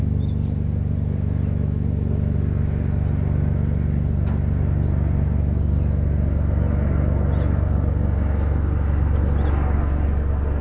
Alsace Corré, Réunion - 20140425 1126 1130 comparaison AS350B3 EC130 même trajectoire
Dans les montagnes de l'ÎLE DE LA RÉUNION, le tourisme par hélicoptère provoquant des nuisances sonores, une compagnie a fait des effort et utilise une "machine d'exception", "l'hélicoptère le plus silencieux du monde" dixit EC130B4 qui fait le même son que les EC130 au look un peu différent. Cette machine d'exception suivant justement un vieux bouzin du genre "Écureuil" des années 1990 vous pourrez apprécier ici l'incroyable réduction des nuisances sonores!!!
Sachez aussi que quand on mesure du son en dB, c'est bien souvent des dB(A), en réduisant de la mesure d'un facteur 40 (-16 dB le 100Hz) et d'un facteur 10.000 (-39dB) le 30Hz, vous comprendrez à quel point on est à coté de la plaque concernant une comparaison au sonomètre du bruit d'un hélicoptère, et d'autant plus que l'essentiel de la nuisance sont ces vibrations qui ébranlent tout!
Saint-Pierre, La Réunion, France, 25 April 2014